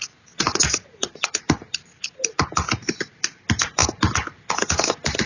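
Typing on a computer keyboard: a quick, irregular run of short key clicks, starting about half a second in and going on in bursts until near the end.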